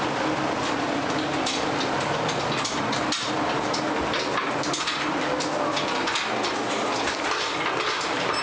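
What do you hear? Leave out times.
Footsteps and metal knocks on a steel ladder through a deck hatch, over a steady din inside a warship.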